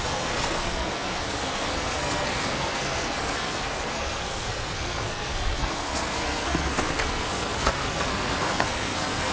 Riverside walking past waterfalls
Walking on rocky/shingle ground besides a small rushing river climaxing at a waterfall then walking back. Recorded near the Sgwd Yr Eira Waterfall in Wales, UK. Recorded with a Zoom H5 with an MSH-6 stereo mic on a calm winter afternoon.
crashing-water, field-recording, first-person, game-design, nature, pov, rapids, river, riverside, riverside-walk, rushing-water, stream, uk, Wales, walk, walking, water, waterfall